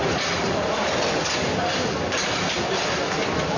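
Foosball play: a steady, dense clatter of ball knocks and rod clacks, with the continuous noise of a busy tournament hall.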